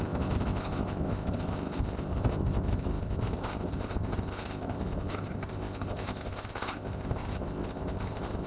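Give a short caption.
Steady loud rumble of wind buffeting the microphone during a ride, with occasional faint short ticks.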